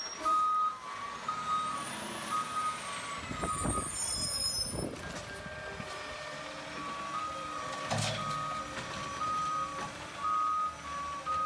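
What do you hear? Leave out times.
Autocar ACX garbage truck with a New Way Roto PAC side-loader body: the engine runs and the arm hydraulics whine as a cart is emptied.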